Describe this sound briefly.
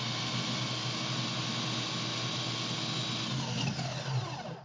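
Cuisinart Complete Chef cooking food processor's motor and chopping blade spinning up with a rising whine and running steadily, chopping toast into crumbs.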